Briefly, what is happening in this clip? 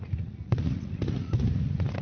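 Aerial firework shells bursting overhead: a rapid run of sharp cracks and pops.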